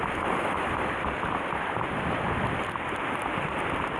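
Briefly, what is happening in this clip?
Surf washing against shore rocks.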